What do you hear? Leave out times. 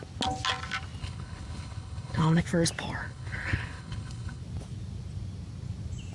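Occasional sharp clicks and taps from putting on a golf green.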